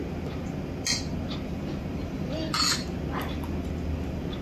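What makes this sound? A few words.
cutlery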